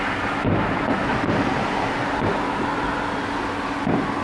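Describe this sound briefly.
Distant aerial firework shells bursting, about a dozen irregular booms with short echoing tails.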